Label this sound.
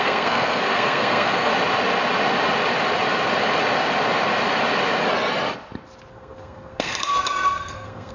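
hand tools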